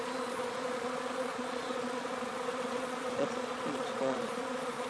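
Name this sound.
honeybee swarm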